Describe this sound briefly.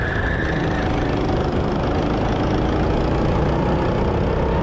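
Go-kart engine running under throttle, its pitch rising and falling repeatedly as the kart speeds up and slows through the track's corners.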